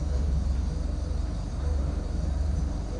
nervous driver (not able to shut down the motor)
the city, the country & me: april 19, 2011
Berlin, Germany, April 2011